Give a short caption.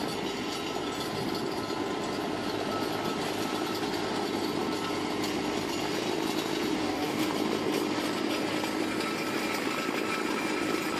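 A tractor-driven three-point PTO slurry mixer running under load, a loud steady mechanical drone with a steady low hum and a higher whine, as its propeller churns the slurry and stirs up the floating crust.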